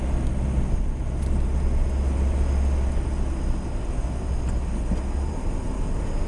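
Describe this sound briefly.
Car driving: steady engine and road rumble, with the engine note rising and falling several times.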